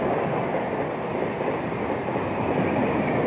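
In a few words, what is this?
train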